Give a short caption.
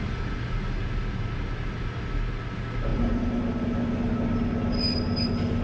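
Suburban electric train heard from inside the carriage as it slows along the platform.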